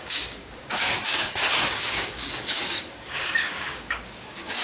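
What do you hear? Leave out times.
Handloom with a border-turning attachment being worked.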